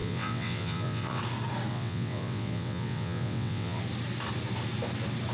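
Meat and vegetables sizzling on a hot teppanyaki griddle, a steady frying hiss. The chef's metal spatulas click and scrape against the steel plate several times in the first second and a half, and again twice near the end.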